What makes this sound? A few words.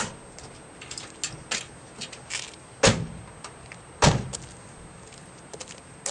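lift trolley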